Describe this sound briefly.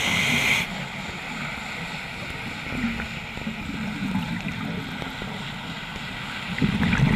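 Scuba diver breathing through a regulator, heard through an underwater camera housing.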